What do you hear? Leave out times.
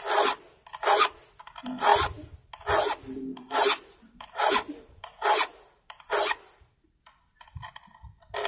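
A thin saw file rasping across the teeth of a wood-cutting handsaw in quick, even strokes, sharpening the saw tooth by tooth.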